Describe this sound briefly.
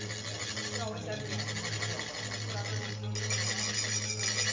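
Tibetan chak-pur sand funnels rasped with metal rods.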